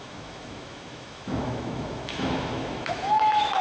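A diver entering the pool with a short splash about one and a half seconds in. A few sharp claps follow, then a short steady high note from the stands near the end, the loudest part.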